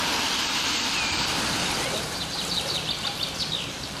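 Steady outdoor noise that fades slowly, with a quick run of short, high chirps past the middle.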